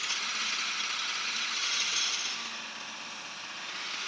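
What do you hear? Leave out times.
Massey Ferguson tractor engine running, getting louder and quieter in turn.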